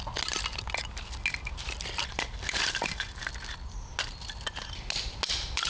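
Firewood being split by hand into thin kindling: an irregular run of sharp wooden knocks and cracks as the sticks are struck and split apart.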